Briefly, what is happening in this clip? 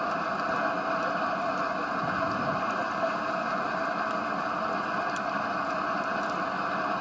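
Underwater ambience heard through the camera.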